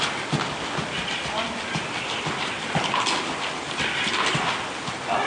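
A horse walking on soft arena footing: a run of faint, irregular hoof footfalls.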